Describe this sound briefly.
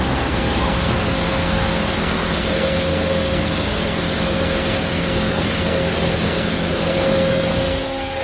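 Autec Evolution soft-cloth car wash machinery running.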